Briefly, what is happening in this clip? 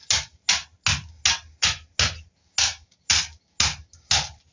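Long-handled hoe chopping and scraping through broken brick and mortar rubble on a concrete floor.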